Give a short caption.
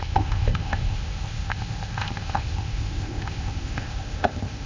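Lake water lapping and gurgling at the side of a boat as a hand holds a largemouth bass in the water to release it, with scattered small drips and plinks.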